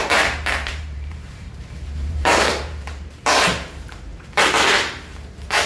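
Brown packing tape being pulled off its roll and wound around a bundle of bubble wrap, in a series of about six short, loud tearing pulls.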